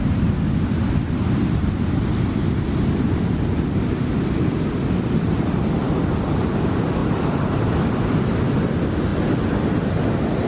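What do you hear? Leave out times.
Steady wash of ocean surf on a beach, with wind buffeting the microphone.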